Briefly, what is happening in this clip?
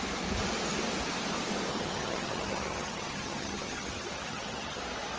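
Steady outdoor rushing noise.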